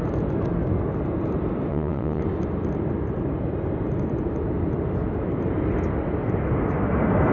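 Steady rushing noise of distant jet airliner engines at an airfield, swelling briefly near the end.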